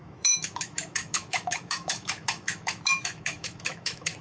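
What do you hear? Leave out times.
A utensil stirring thick batter in a stainless steel mixing bowl.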